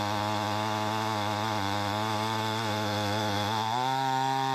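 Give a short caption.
McCulloch 797 engine driving an 895 gear-drive chassis through a 2:1 gear reduction, running under load as the chain bucks through a large round of dry oak.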